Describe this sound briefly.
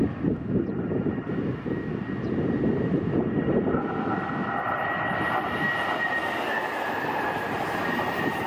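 A Nankai 10000 series electric limited express train passes close by.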